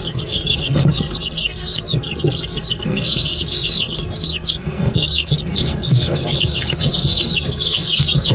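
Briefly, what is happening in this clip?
A brood of Aseel chicks, about ten to twelve days old, peeping without pause: a dense chorus of many overlapping high, quick, falling cheeps.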